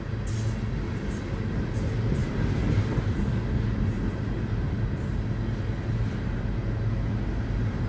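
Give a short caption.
Coal train hopper cars rolling past close by.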